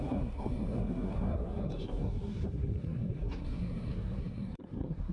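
Steady engine and road noise from a vehicle being driven, heaviest in the low end. It cuts out for a split second about four and a half seconds in.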